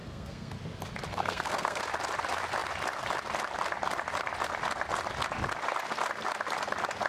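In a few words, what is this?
crowd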